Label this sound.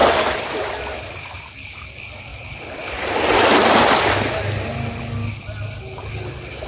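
waves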